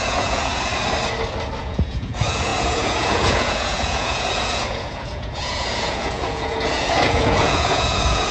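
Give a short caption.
Battery-powered RC toy semi-truck's small electric drive motor and plastic gears whirring as it drives, cutting out and starting again several times as it stops and goes.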